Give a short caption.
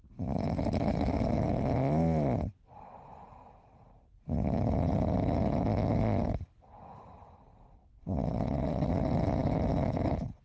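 Grey cat snoring in deep sleep.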